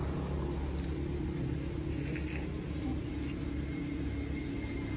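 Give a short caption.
A motor engine running steadily, a low rumble that holds even.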